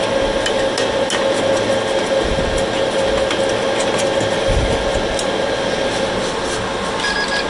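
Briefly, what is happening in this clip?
Sharp metallic clicks and taps as a screwdriver and hands handle parts inside a workstation computer case, over a steady hum of the running computer's fans.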